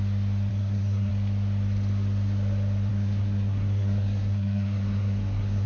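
Steady electrical hum from a public-address sound system: two flat low tones, about an octave apart, with no change in pitch or level.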